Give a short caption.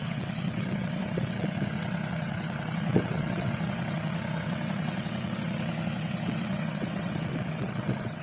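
Small tractor engine running steadily while it drives a tractor-mounted boom sprayer, with the hiss of the spray mist over it.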